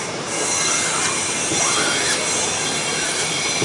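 Rubber squeegee dragged back and forth over the mesh of a screen-printing frame, spreading high-density ink across the stencil. Each stroke gives a short squeaky scrape, about once a second.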